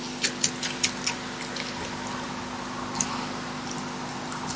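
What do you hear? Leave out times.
Red fox cub eating from a dish.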